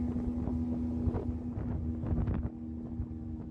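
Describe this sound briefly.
Outboard motor of a small fishing boat running at speed, with wind and water rushing past the hull.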